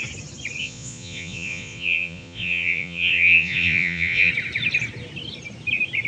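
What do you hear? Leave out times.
Songbirds singing and calling in spring woodland.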